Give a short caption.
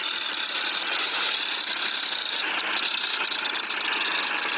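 Farm tractor's diesel engine running hard as the tractor churns through deep paddy mud, with mechanical rattling and a high steady squeal.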